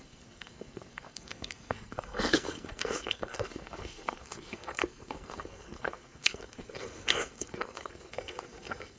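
Close-miked chewing of rotisserie chicken breast dipped in cheese sauce: irregular mouth clicks that start about two seconds in.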